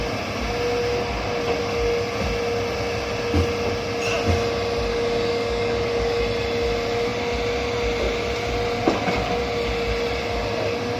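Hitachi hydraulic excavator running steadily with a constant whine as it swings and dumps soil into a dump truck, with a few brief knocks.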